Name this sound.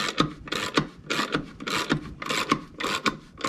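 engine parts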